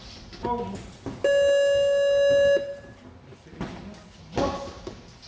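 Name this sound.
buzzer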